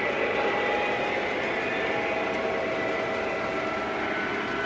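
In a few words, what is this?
model train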